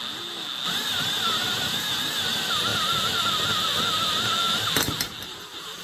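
Cordless DeWalt 20V drill running steadily with a high whine, its bit cutting into the exhaust-port bolt hole of a chainsaw cylinder to drill out the stripped threads for a thread insert. About four and a half seconds in it eases off with a few clicks and runs on more quietly.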